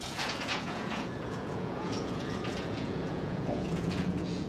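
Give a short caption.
Scattered knocks and shuffles of a performer's footsteps crossing a small wooden stage and settling onto a stool, over a steady background din.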